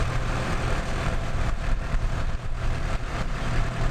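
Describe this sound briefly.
A tractor's diesel engine running.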